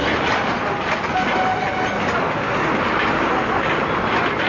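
Inside a moving bus: the engine and road noise make a steady rumble, with the body, window frames and fittings rattling constantly.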